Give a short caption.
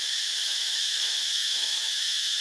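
Insect chorus outdoors in vegetation: a steady, unbroken high-pitched drone that does not change.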